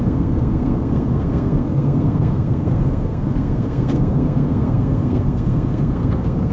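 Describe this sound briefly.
Steady road noise inside a moving car's cabin: a low, even rumble of engine and tyres while driving.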